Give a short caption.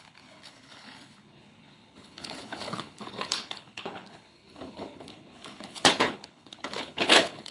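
Close handling of plastic toys: irregular rustling and crinkling.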